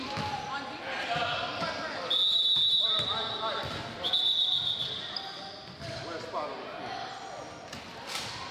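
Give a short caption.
A basketball being dribbled and bounced on a gym court, with indistinct talking and calling from the crowd echoing in the large hall. Several brief high-pitched squeaks come through.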